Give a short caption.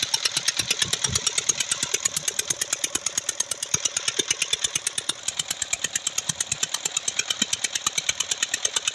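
Petter-type ('Peter') stationary diesel engine running steadily with a rapid, even beat while belt-driving an irrigation water pump. Under it is the rush of water gushing from the outlet pipe into a brick tank.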